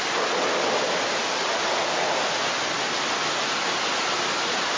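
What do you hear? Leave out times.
Steady, unbroken rushing noise like falling water.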